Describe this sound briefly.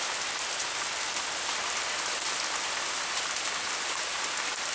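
Hailstorm: small hailstones and rain pelting down steadily, a dense hiss made up of countless tiny ticks.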